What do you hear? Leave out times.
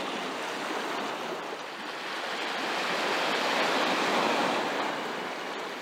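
Sea waves breaking and washing over a rocky shore.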